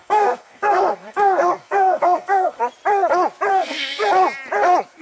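Two coonhounds barking treed at the base of a tree, a rapid run of loud barks about three or four a second: the steady tree bark that signals they have a raccoon up the tree.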